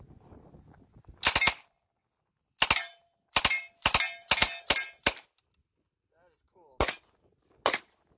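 West Hurley 1928 Thompson submachine gun in .45 ACP fired in about six short bursts of a few rounds each, packed into the first five seconds. Two single gunshots about a second apart follow near the end.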